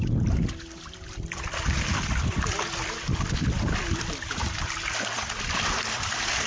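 Cage-farmed fish thrashing and splashing at the surface of a net pen in a feeding frenzy. A dense, continuous churning splash builds up about a second in and keeps going.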